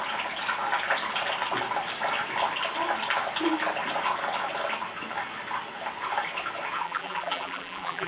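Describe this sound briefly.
Steady rush of running water, like a tap left running, with a fine crackle in it.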